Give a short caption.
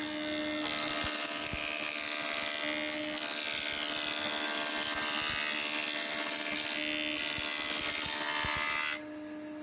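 A stationary woodworking machine runs with a steady motor hum.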